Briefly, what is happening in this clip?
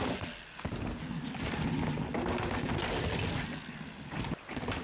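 Downhill mountain bike ridden hard over a dry, rooty, rocky dirt trail: tyres skidding and crunching through dirt and stones, with sharp rattling knocks from the bike over the roots and rocks. It comes in a series of loud surges.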